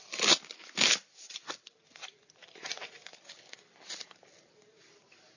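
A strip of tape being pressed down and pulled up off a cutting mat by hand: two loud rustling rips about half a second apart about half a second in, then softer crinkles and taps.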